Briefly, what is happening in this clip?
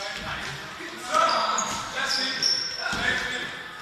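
Basketball repeatedly tipped against the backboard and bouncing on the hall floor, with short high sneaker squeaks on the court and players' voices, all echoing in a large sports hall.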